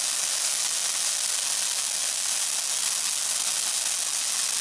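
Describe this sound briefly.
Panda Feuerwerk 'Frozen' triangle firework battery going off.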